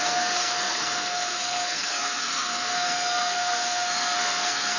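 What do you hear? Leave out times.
Wagner 150 electric paint sprayer running steadily, spraying screen paint onto a panel: a constant motor whine over a strong hiss of air and spray.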